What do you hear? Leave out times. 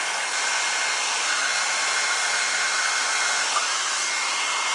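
A small handheld electric hair dryer running steadily, blow-drying the fur of a squirrel mount. Its rushing tone shifts a couple of times as it is moved about.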